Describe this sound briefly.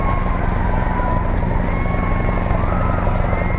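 Helicopter coming in to land, its rotor beating with a fast, steady low chop.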